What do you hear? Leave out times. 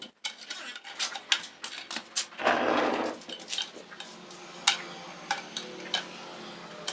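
Irregular light metallic clinks and taps as hand tools and a steel exhaust pipe are handled and worked on a concrete floor.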